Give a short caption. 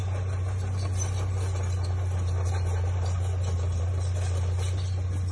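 Diesel engine of heavy earthmoving equipment running steadily with a deep, constant drone, its pitch unchanging throughout.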